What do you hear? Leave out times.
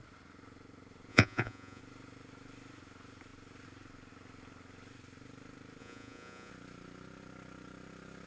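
Quad bike engine running steadily on the move, easing off early on and picking up again.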